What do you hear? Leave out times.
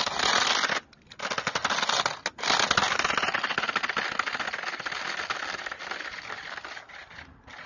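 RC car with screw-spiked tires driving in bursts of throttle, a fast rattling noise from its drivetrain and tires churning snow, cut by three short pauses.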